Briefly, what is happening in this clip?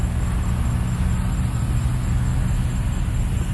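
Open-field ambience: a steady low rumble under a steady high, thin insect drone.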